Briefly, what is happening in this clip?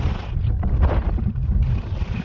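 Skis carving turns down steep, firm snow.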